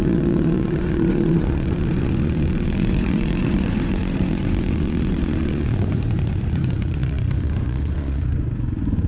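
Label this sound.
ATV engine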